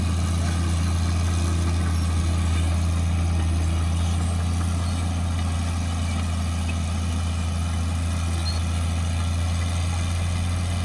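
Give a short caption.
Heavy diesel engine of a loaded dump truck running with a steady low hum.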